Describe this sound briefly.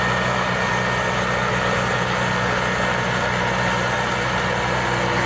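The gas turbine engine of an Abrams-chassis heavy assault scissor bridge launcher running steadily: a low hum with a thin, high, steady whine over it, while the launcher raises and unfolds the scissor bridge.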